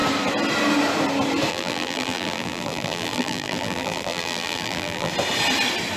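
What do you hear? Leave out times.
TGV Duplex double-deck high-speed train rolling past, its wheels clicking over the rail joints through a continuous running rumble.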